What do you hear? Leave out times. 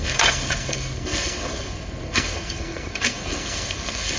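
Long-handled hoe chopping into weedy soil: a handful of sharp, irregular strikes.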